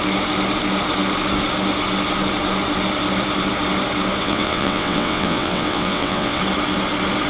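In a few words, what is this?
lathe drilling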